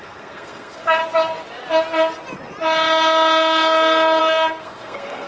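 Horn of a trackless road train sounding a series of short paired toots, then one long steady blast of about two seconds.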